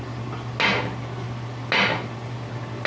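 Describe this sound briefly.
Chef's knife chopping through banana slices onto a wooden cutting board.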